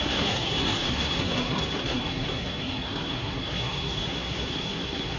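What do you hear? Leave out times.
Airport concourse ambience: a long row of nested luggage trolleys rolling and rattling past, with voices of passers-by and a steady hum.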